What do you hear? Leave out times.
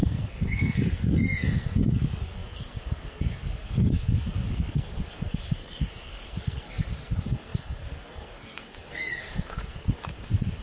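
A steady high-pitched drone of insects.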